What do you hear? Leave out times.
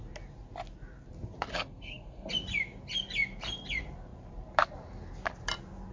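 A metal spoon clinking against a clay bowl as chicken pieces are turned through thick batter, in scattered sharp taps.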